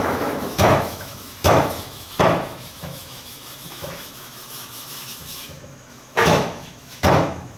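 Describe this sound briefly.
Butcher's cleaver chopping beef on a wooden block.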